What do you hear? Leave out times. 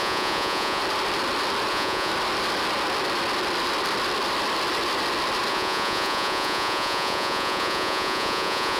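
Loud, steady rush of wind and wheels rolling on asphalt while riding downhill at speed, unchanging throughout.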